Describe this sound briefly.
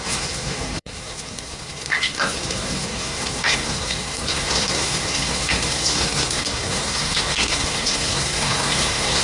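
Stuffed qatayef pancakes shallow-frying in hot oil in a pan.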